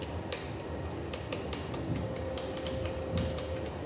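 Screwdriver turning a screw to fasten a detector's mounting bracket to a pole: a string of sharp, irregular clicks and ticks over steady background noise.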